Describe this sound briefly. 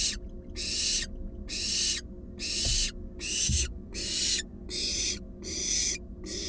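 Barn owl fledgling's food-begging call.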